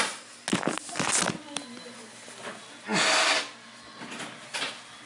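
Handling noise from a phone camera being moved about: a quick cluster of bumps and knocks, then a short breathy rush of about half a second.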